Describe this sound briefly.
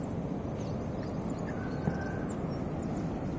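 Steady low rush of wind on the microphone.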